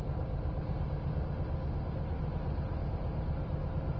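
Bucket truck's engine running steadily with a low, even rumble and a faint steady hum, while the hydraulic boom is working.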